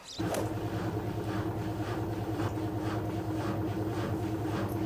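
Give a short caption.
A short whoosh.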